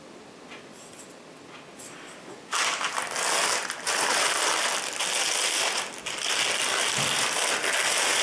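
Clear plastic wrapping crinkling and rustling as hands peel it off a rifle scope, starting suddenly about two and a half seconds in.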